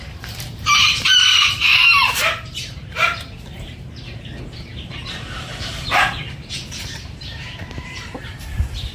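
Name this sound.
rooster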